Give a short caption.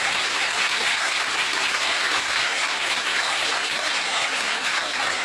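Audience applauding loudly. The clapping starts suddenly and holds steady.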